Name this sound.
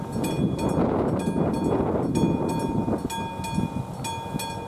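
crossing bell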